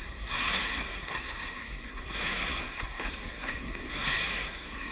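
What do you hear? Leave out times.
Stand-up paddleboard being paddled.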